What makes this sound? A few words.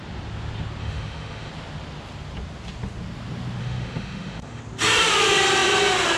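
winch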